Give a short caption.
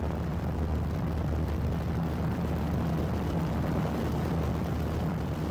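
Steady engine drone with a strong low hum, heard from aboard the craft carrying the camera.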